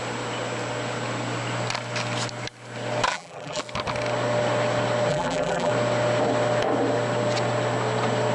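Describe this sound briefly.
Steady low hum of aquarium pumps and filtration equipment.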